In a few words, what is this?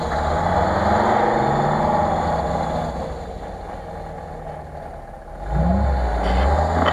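car engine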